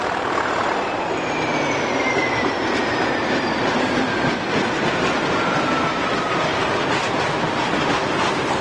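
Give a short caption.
English Electric Class 37 diesel locomotive pulling away under power with a steel train.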